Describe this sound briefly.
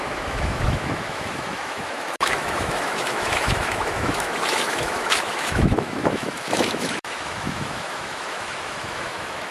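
Birds chirping.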